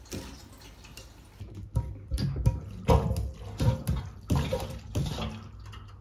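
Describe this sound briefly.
Kerosene being transferred with a hand siphon pump into a kerosene heater's tank.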